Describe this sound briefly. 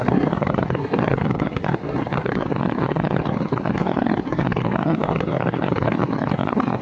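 Steady rushing wind noise on the microphone of a handlebar-mounted camera, mixed with tyre noise, as a bicycle rolls along a paved trail.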